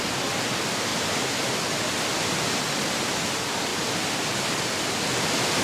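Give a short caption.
Steady, even rush of white water from Big Falls on the Humber River.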